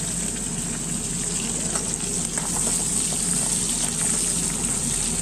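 Sliced onions and chillies frying in hot oil in an aluminium kadai on a gas burner: a steady sizzle.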